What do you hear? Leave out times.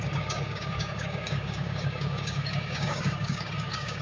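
John Deere tractor's diesel engine running steadily under load as it pulls a rotavator through the soil, with a thin steady whine and scattered ticks and rattles over the low engine drone.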